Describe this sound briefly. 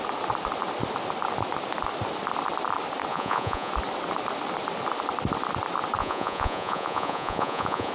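Heavy rain falling in a leafy forest: a steady hiss of rain with a dense patter of drops on leaves and close drops ticking.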